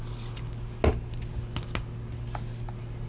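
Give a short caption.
Foil trading-card pack wrapper being crinkled and torn open by hand, with scattered taps and rustles of cards being handled.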